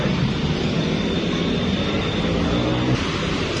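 Steady road traffic noise: motor vehicles running and passing on a busy street, with a low engine hum.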